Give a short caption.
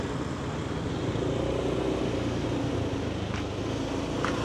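Steady road noise of riding a motor scooter through town traffic: the engine and wind rumbling, with other vehicles running alongside.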